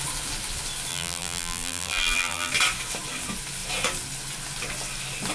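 Chopped onion, garlic and green chilli sizzling steadily in hot mustard oil in a nonstick kadhai, being fried on medium-low heat until golden for a tadka. A few sharp clicks rise above the sizzle, the loudest about three seconds in.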